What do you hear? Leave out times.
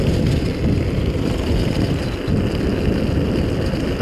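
Mountain bike in motion on a dirt and gravel trail: wind rushing over the camera microphone and tyres rolling, with a few knocks as the bike goes over bumps.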